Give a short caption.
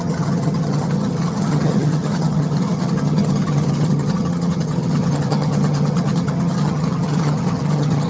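Rock bouncer's engine idling steadily with an unbroken low drone.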